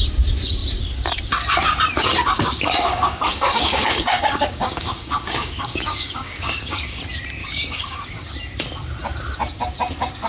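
Chickens clucking faintly in scattered short calls that thin out after about five seconds, with one sharp click near the end.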